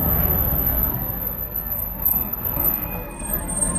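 Cabin noise of a Mercedes-AMG G63 on the move: a steady low rumble from its twin-turbo V8 and the road, heard from inside the car. A couple of brief knocks come a little past halfway.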